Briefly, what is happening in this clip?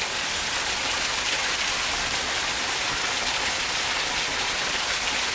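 Small ornamental waterfall splashing over rocks.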